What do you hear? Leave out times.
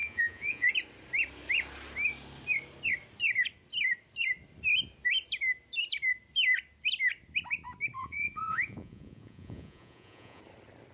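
White-rumped shama (murai batu) singing loudly.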